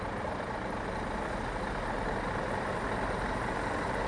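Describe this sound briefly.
Scania trucks' diesel engines running steadily as the trucks drive slowly around the yard.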